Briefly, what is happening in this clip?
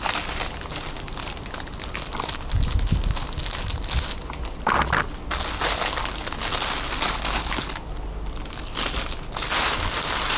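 Clear plastic bags around squishy toys crinkling and rustling as the bagged toys are handled and set down on a pile of others, irregular throughout, with a few louder brief bursts.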